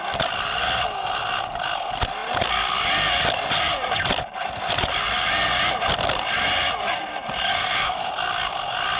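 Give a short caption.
Onboard sound of a Team Associated B5M 2WD electric RC buggy racing, its Nosram Comet brushless motor and drivetrain whining up and down with the throttle. Frequent sharp knocks from bumps and jump landings, over a steady buzz from other cars on the track.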